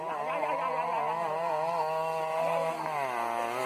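A small engine buzzing, its pitch wavering up and down and dipping briefly about three seconds in.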